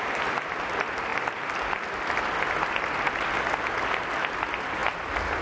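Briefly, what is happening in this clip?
A large audience applauding: dense, continuous clapping that never breaks off.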